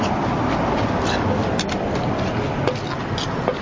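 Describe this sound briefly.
Wooden pestle and metal spoon knocking and scraping in a clay mortar as papaya salad is tossed, a scattering of sharp clicks over a steady wash of traffic and street noise.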